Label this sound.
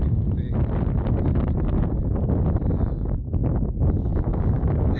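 wind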